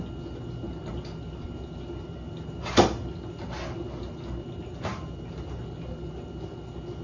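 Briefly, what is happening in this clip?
Metal tubes of a clothing rack knocking and clacking as the poles are fitted together: a handful of sharp knocks.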